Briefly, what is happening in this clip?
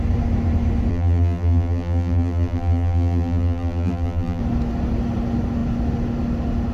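Airbus A380 jet engines at takeoff power heard inside the cabin, a steady hum over a heavy low rumble from the runway roll.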